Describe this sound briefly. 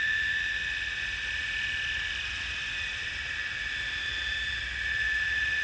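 700-size radio-controlled helicopter with Radix main blades hovering just above the ground: a steady high whine over a low rumble, swelling and easing slightly as it holds position.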